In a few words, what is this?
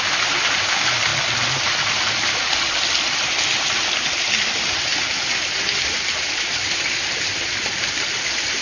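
river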